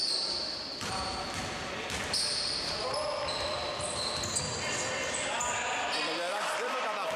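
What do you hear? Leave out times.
A basketball being dribbled and bouncing on a hardwood gym floor during play, with players' voices and shouts echoing through a large hall.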